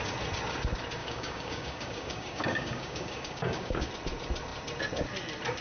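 Metal-spinning lathe running steadily with a copper disc clamped to its steel chuck, with about five sharp knocks scattered through it.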